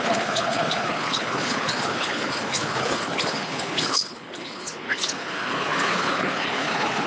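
Newborn monkey crying: a rapid run of shrill, very high squeals, each rising and falling in pitch, about three a second for a few seconds. A steady hiss lies underneath and drops away abruptly partway through.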